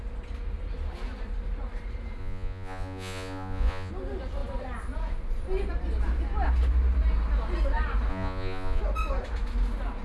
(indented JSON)
{
  "title": "Huangpu District, Shanghai - In the restaurant",
  "date": "2013-12-03 13:05:00",
  "description": "In the restaurant, Traffic Sound, Binaural recording, Zoom H6+ Soundman OKM II",
  "latitude": "31.22",
  "longitude": "121.48",
  "altitude": "10",
  "timezone": "Asia/Shanghai"
}